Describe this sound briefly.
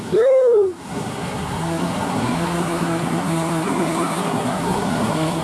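Big coach buses' diesel engines pulling round tight bends, their pitch climbing and dropping as they change gear. Two short horn toots swoop up and down in pitch.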